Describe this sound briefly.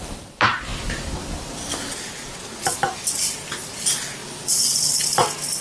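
Salt sprinkled by hand from a small clay bowl onto raw chicken in a stainless steel bowl.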